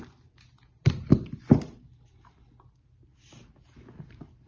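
A leather crossbody bag and its detachable strap being handled. There are three quick knocks about a second in, as the strap and its metal clips are pulled out and laid on the table, then faint rustling of the leather.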